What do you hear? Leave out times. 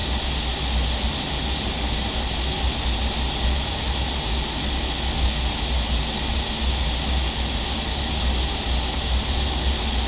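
Indoor vertical wind tunnel in operation: a loud, steady rush of air through the flight chamber with a heavy low rumble underneath, unchanging throughout.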